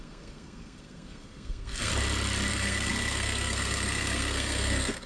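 A sewing machine running steadily at an even speed for about three seconds, starting and stopping abruptly.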